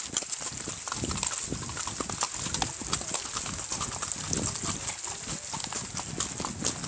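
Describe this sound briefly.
Hooves of a ridden horse clip-clopping, a run of uneven knocks and thuds, heard from the saddle.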